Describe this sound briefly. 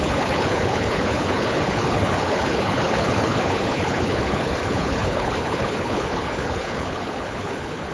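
Fast mountain river running over rapids.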